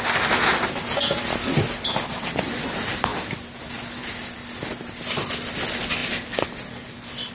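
Whippet puppies feeding from metal pans and shuffling about in wood-shaving bedding: a rustling patter with scattered light clicks, one sharper click about two and a half seconds in.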